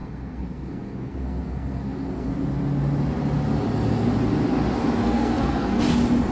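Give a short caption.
A motor vehicle passing by.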